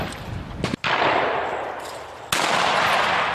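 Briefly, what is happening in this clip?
Shotguns firing at clay targets.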